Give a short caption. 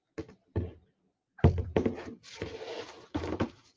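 A hardcover picture book being handled.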